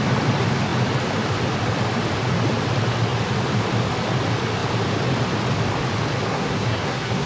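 Flowing stream water rushing steadily, an even hiss with no breaks.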